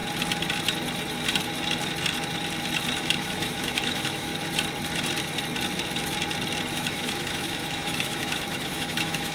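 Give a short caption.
Industrial boiler return running steadily: a constant mechanical hum with a held whine-like tone and a fine, continuous crackle of small ticks.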